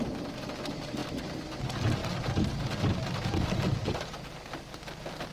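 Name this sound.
rain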